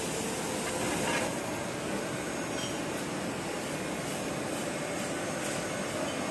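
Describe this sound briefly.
External cylindrical grinding machine running, its wheel grinding a metal shaft under coolant spray: a steady mechanical drone with a few sharp clinks.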